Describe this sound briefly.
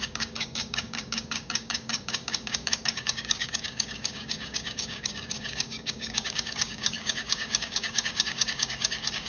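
Wire whisk beating egg yolk in a small bowl, its wires scraping and clicking against the bowl in rapid, even strokes. The yolk is being whisked until foamy, the first stage of a hand-whisked emulsified dressing before the oil goes in.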